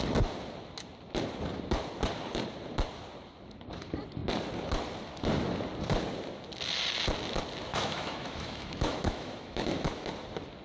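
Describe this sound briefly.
Fireworks and firecrackers going off overhead.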